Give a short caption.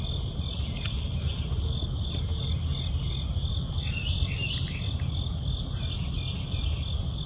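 Night insect chorus: a steady, high, pulsing trill of crickets with quick chirps of other insects over it, above a low background hum.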